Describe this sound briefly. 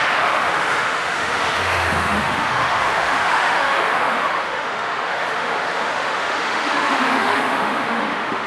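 A steady stream of classic muscle cars driving past one after another, their low engine notes swelling and fading with each pass over continuous tyre and road noise.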